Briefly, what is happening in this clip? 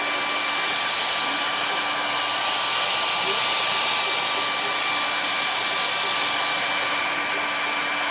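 Handheld hair dryer running steadily: a constant rush of air with a steady whine from its motor.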